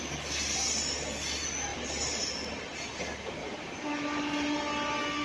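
Indian Railways passenger coaches rolling out of the station, their wheels running over the rails with a steady rumble. About three and a half seconds in, a train horn starts and holds one steady tone.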